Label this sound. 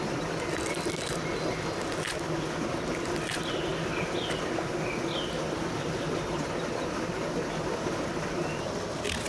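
knife cutting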